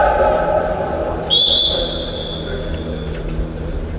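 A referee's whistle blown in one long blast of nearly two seconds, starting about a third of the way in. It is a single high steady tone that dips slightly after its sharp start.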